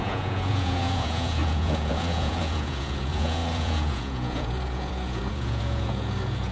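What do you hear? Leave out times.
Supercharged Lotus Exige track car's engine heard from inside the cabin under hard driving. The revs rise and fall again and again.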